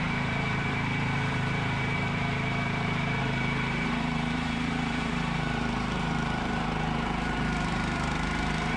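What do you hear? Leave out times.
Small engine of a PermaGreen Triumph ride-on spreader-sprayer running steadily as the machine drives across the lawn.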